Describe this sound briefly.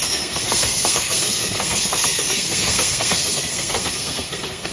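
Freight train hauled by a JR Freight EF210 electric locomotive passing close by, its container flatcar wheels clattering steadily over the rail joints.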